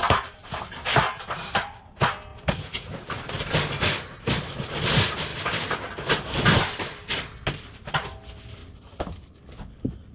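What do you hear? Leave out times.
Cardboard shipping box being pulled apart and scraped about, with irregular rustles and sharp knocks from the steel shelving posts and beams being handled. It dies down for a moment.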